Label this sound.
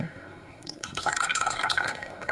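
pouring milk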